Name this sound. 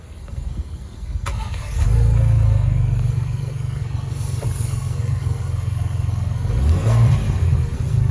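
SUV engine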